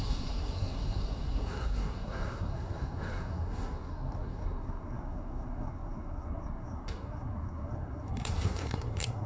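Night ambience: a steady low rumble, with a cricket chirping in an even, rapid pulse from about halfway through. A few sharp clicks come near the end.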